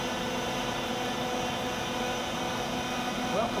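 A CNC router spindle and a dust collector running together, a loud, steady machine noise carrying a few steady tones, as the bit carves a wooden plaque.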